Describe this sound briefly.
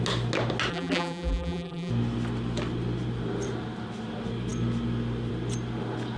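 Handling sounds of a turbocharger being turned over in the hands.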